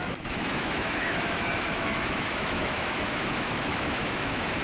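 Fireworks going off in a dense barrage: bangs and crackling merge into one continuous loud noise, with a faint short whistle about a second in.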